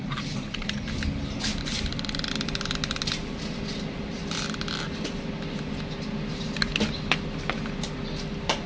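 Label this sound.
hands handling parts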